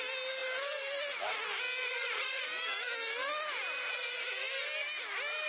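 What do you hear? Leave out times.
Several radio-controlled racing cars lapping the track, their small high-revving engines whining and overlapping, each rising and falling in pitch as it accelerates and brakes through the corners.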